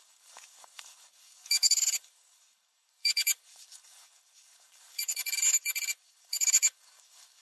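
Handheld metal-detecting pinpointer sounding in short bursts of high, fast-warbling beeps as its probe is swept through loose soil, signalling metal near the tip. Between bursts there is soft scraping of soil.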